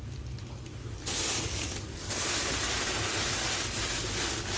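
Plastic bags rustling as they are handled, starting about a second in, over a steady low hum.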